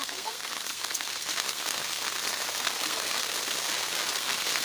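Steady rain falling on leaves and wet ground: a dense patter of drops that grows slightly louder.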